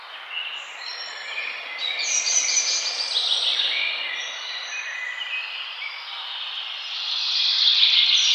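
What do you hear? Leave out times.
Several songbirds singing and calling over one another, with warbled phrases and quick trills, over steady background noise.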